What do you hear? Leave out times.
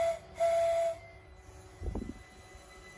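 Class 378 electric train's horn sounding two pairs of steady blasts.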